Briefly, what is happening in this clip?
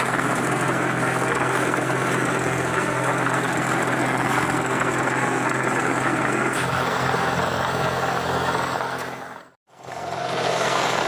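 Machinery running steadily with an even, engine-like hum.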